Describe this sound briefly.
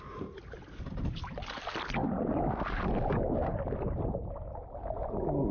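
A person plunging into open water with the camera: light wind and water noise.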